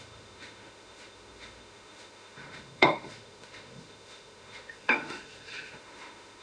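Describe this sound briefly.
Crockery and a metal spoon knocking and clinking on a wooden kitchen table.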